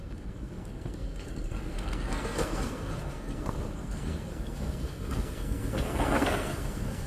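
Bicycles rolling over cobblestones close by, one passing about two and a half seconds in and another, louder, about six and a half seconds in, over a steady low city rumble.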